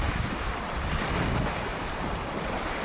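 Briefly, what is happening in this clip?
Small waves lapping and washing up a sandy shoreline, with wind buffeting the microphone in uneven low rumbles.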